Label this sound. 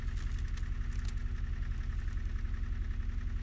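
snowmobile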